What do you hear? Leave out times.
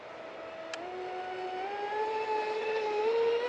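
An electric RC speedboat's brushless motor whines at high throttle on a speed run.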